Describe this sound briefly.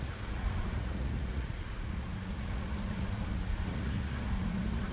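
Off-road 4x4's engine running under load on a snowy uphill track, its pitch rising and falling with the throttle.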